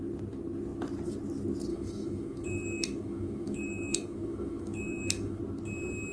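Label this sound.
multimeter beep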